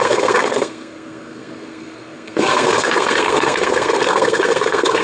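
Hookah water base bubbling hard as smoke is drawn through the hose. One draw ends about half a second in, and a second draw starts after a short pause and runs on.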